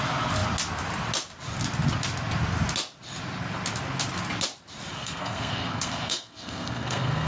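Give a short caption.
Sledgehammer blows on red-hot disc plough steel held on an anvil.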